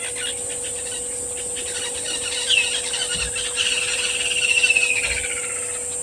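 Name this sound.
bird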